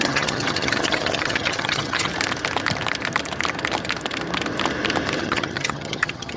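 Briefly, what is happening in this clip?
Steady outdoor din with a continuous low rumble and some held tones.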